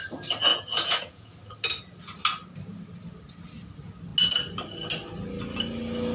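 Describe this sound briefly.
Steel parts and pipe spacers clinking and knocking as they are set in place on the bed of a hydraulic bottle-jack press, in scattered sharp clinks.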